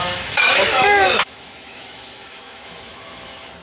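A woman's voice for about a second and a half, cut off abruptly, then faint steady room hiss.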